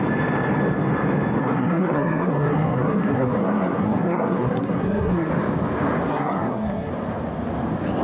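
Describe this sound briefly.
Boeing 747-400 freighter's four jet engines at takeoff thrust as it climbs out overhead.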